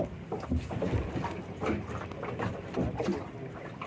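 Small open boat at sea: water slapping at the hull, with a string of short knocks and brief sounds as a fisherman hauls a hooked fish in hand over hand on a handline.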